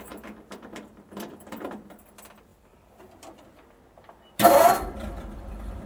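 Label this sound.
car engine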